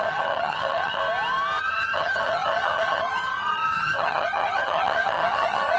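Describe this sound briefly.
Emergency sirens from police motorcycles leading a line of fire engines.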